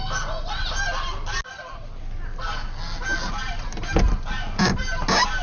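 Repeated bird calls, then three loud knocks in the last two seconds.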